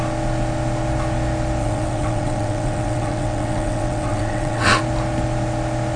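Steady background hum and whir with several fixed tones, and a single sharp click about four and a half seconds in.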